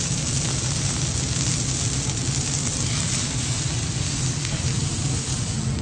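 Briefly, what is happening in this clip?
Diced beef sizzling on a hot steel teppanyaki griddle.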